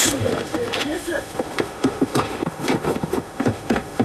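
Cordless drill-driver backing a screw out of a rice cooker's plastic base: a short burst of the drill at the very start, then scattered clicks and taps of the tool and hands on the plastic housing.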